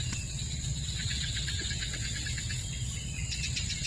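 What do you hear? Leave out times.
Insects calling.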